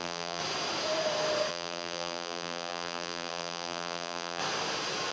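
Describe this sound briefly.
Steady, loud rushing noise like blowing air, with a faint high whine running through it.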